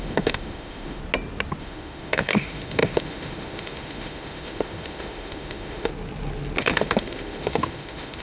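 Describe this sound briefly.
Irregular sharp clicks and taps on the waterproof housing of a GoPro Hero 3+ riding a high-altitude balloon payload, over a low steady hiss.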